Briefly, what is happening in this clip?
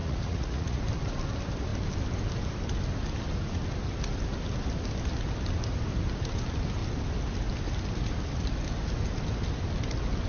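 Recorded rain ambience: steady rainfall with a fine, even patter of drops.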